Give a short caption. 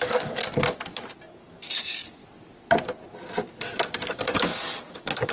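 Scraping and clicking as a thin blade pries apart the plastic case of a DECK Hassium mechanical keyboard.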